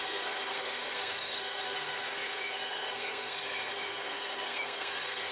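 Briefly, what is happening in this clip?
KIA CNC turning center running, its spindle turning at speed with a steady whine of several high tones over a mechanical hiss.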